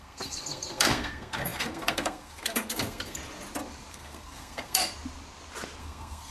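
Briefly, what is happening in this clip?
Scattered knocks and clanks of metal tools being handled at a welding cart and steel tool chest.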